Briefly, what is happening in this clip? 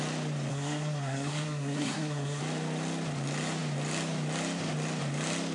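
Mud-bogging Jeep's engine held at high, steady revs while its mud tires spin in deep mud, the pitch stepping slightly up and down.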